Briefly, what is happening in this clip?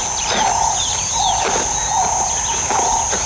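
Bush ambience: a steady high insect drone with many short, falling bird chirps, and scattered sharp snaps and knocks.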